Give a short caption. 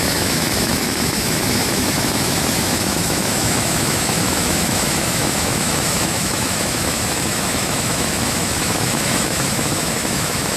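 Waterfall and stream in flash flood: a large volume of muddy storm water pouring over rock ledges and churning below, a steady unbroken rush of water.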